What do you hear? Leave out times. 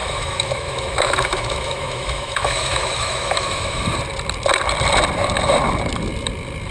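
Steady rolling noise of a Catrike Musashi recumbent trike on a paved road: tyre and drivetrain noise with a few sharp knocks.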